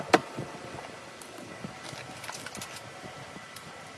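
Handling of a cardboard iPad box: one sharp tap about a third of a second in, then faint, scattered ticks and light taps of fingers and nails on the box.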